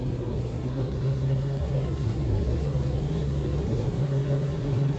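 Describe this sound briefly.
Car engine hum and tyre hiss on a wet road, heard from inside the car, growing gradually louder as the car pulls away and gains speed.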